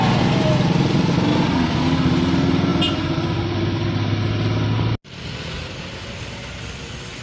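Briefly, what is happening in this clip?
Road traffic engines, with a large intercity bus coming close and passing.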